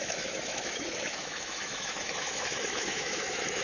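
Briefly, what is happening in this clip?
Steady rushing outdoor background noise with no distinct events.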